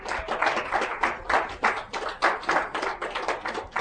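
Audience applauding: many hands clapping in a dense, irregular patter that starts suddenly and thins out near the end.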